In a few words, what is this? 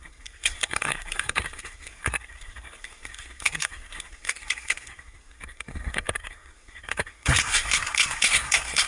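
paintball marker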